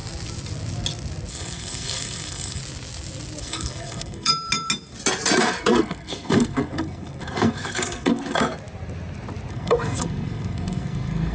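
Steel spatula scraping and spreading potato filling across a hot iron dosa griddle, with a faint steady sizzle. About four and a half seconds in, a metal utensil clinks with a brief ringing note, followed by a run of sharp metallic clanks and taps, with more near the end.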